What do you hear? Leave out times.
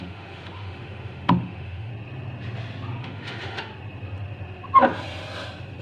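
Ceramic mugs set down on a table with clunks and clinks, and a steel saucepan picked up: about half a dozen separate knocks.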